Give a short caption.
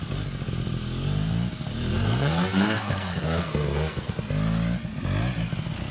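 Trials motorcycle engines revving in repeated short blips and rises as riders work the bikes over logs and roots.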